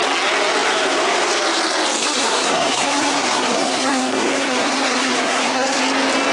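Several Sportsman-class stock car engines running hard together in a race. Their pitches rise and fall as the cars lap the track.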